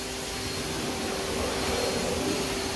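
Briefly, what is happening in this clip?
Steady drone of car-wash machinery running.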